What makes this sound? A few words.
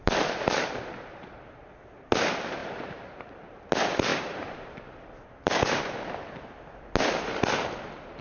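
firework cake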